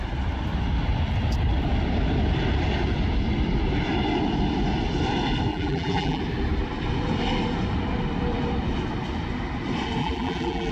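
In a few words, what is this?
jet engine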